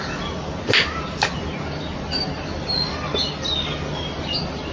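A kitchen knife cutting through a potato and knocking against the wooden cutting board: one sharp knock about a second in and a smaller one half a second later.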